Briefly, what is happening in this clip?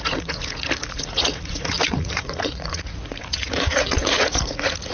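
Two people biting into and chewing braised pork belly adobo close to the microphone.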